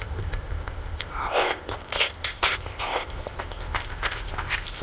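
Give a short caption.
Close-miked eating: noodles slurped up from a bowl of soup and chewed.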